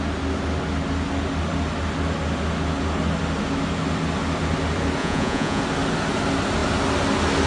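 Class 175 diesel multiple unit running slowly alongside the platform, its underfloor diesel engines droning steadily. The sound grows louder towards the end, with a rising hiss as the front of the train comes by close.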